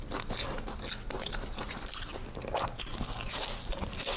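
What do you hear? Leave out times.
A person biting and chewing crisp deep-fried filled cakes close to a clip-on microphone: a dense, irregular run of crunches and crackles from the fried crust, with wet chewing between them.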